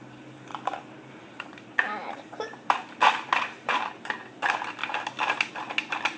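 Plastic toy food and toy utensils clattering and knocking against a toy cooking pot: a quick run of clicks and knocks from about two and a half seconds in.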